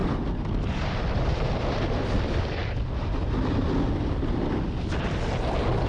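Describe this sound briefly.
Wind rushing over the microphone of a snowboarder riding down a ski piste.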